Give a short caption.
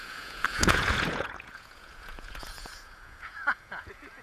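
Sea water sloshing and gurgling around a waterproof camera, heavy and muffled while it is under the surface.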